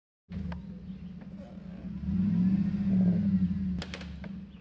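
Jeep Wrangler engine revving under load on a hill climb, its pitch rising a second or two in. Sharp cracks and clatter break through a few times, loudest near the end, from the worn Dana 30 front axle giving out under 35-inch tires.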